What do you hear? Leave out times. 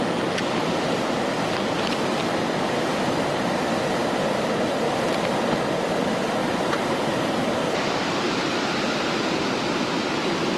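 Steady rushing water noise, with a few faint ticks.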